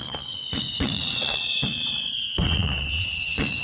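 Fireworks going off: a long high whistle falling slowly in pitch, with sharp bangs and crackles about every half second, the loudest about two and a half seconds in.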